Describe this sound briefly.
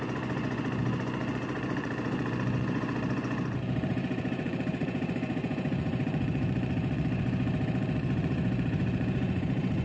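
Motor boat engine running steadily under way, its pitch shifting abruptly a few times.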